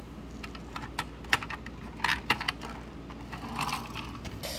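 Irregular light clicks and taps of a hard plastic toy police vehicle being handled and moved about on a wooden tabletop.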